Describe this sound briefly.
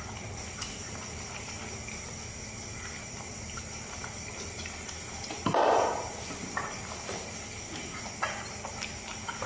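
A few sudden knocks or thumps with quiet stretches between.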